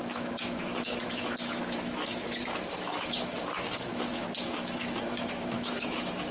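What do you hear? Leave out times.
Several people eating fried chicken close to the microphone.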